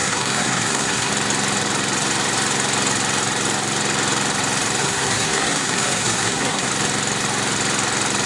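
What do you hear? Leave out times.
Small engine running steadily at an even speed, the power unit of an automated sheep dip machine at work.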